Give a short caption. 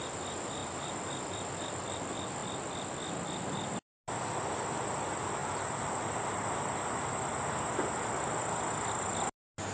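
Late-summer chorus of insects.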